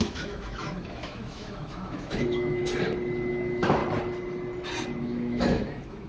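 Tire changer's turntable motor running with a steady hum for about three seconds as the mounting head works the tire bead onto the rim, with several sharp knocks and snaps, the loudest near the middle.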